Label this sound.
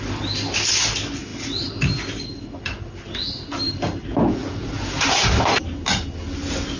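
chirping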